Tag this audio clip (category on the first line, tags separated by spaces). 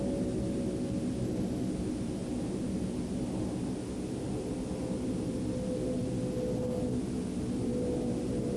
Soundscapes > Nature
weather-data alice-holt-forest natural-soundscape nature field-recording artistic-intervention sound-installation Dendrophone raspberry-pi soundscape data-to-sound